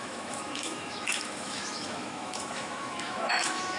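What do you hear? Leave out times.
A person chewing food with small wet mouth clicks and smacks.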